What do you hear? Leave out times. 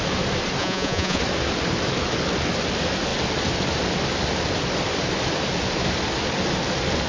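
Steady rush of water pouring down a small spillway, an even unbroken noise.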